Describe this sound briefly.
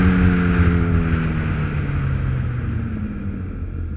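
Motorcycle engine running under way with wind rushing over the microphone.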